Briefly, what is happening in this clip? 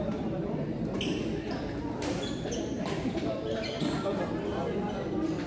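Badminton rackets striking a shuttlecock.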